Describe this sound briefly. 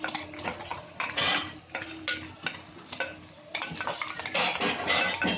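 A metal bowl clinking, knocking and scraping against a kadai as thick poppy seed paste is tipped and scraped out into it: an uneven run of clinks and scrapes.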